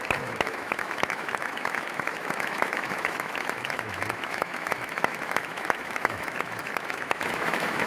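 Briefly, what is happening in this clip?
Large audience applauding: steady, dense clapping from many hands.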